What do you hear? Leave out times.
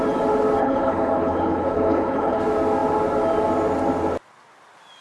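A long, steady horn chord of several tones sounds over a low hum.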